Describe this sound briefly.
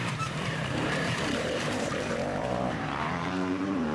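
Enduro motorcycle engines revving hard on a dirt climb.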